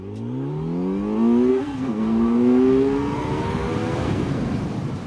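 Motorcycle engine at full throttle in a hard standing-start acceleration, its pitch climbing steeply. It upshifts about two seconds in, climbs again, and shifts once more a little after four seconds, with wind noise rising as speed builds.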